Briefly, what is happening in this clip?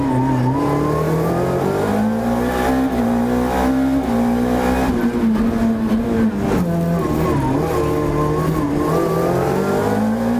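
Renault Clio FA7 rally car's engine at full effort, its note climbing and dropping again and again as the car accelerates hard and slows for corners.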